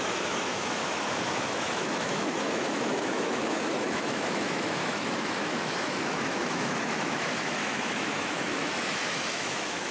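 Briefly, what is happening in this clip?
Ocean surf.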